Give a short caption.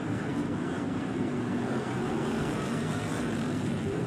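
A pack of BriSCA F1 stock cars with big V8 engines racing together: a loud, continuous drone of several engines whose pitch rises and falls as they rev.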